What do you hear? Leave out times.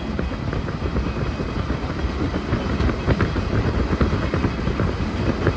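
Diesel locomotive air horn sounding a multi-note chord.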